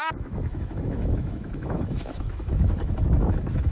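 Loud, steady low rumbling noise on a phone recording, starting abruptly about a third of a second in.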